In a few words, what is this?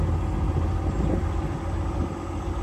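truck engine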